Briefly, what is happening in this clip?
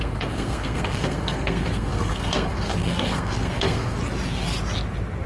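A pickup truck's jack being cranked up by turning its long extension rod by hand: scattered, uneven metal clicks and rattles as the rod turns.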